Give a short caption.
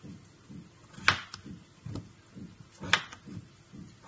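Kitchen knife chopping peeled raw potatoes on a plastic cutting board: a sharp knock as the blade hits the board with each cut.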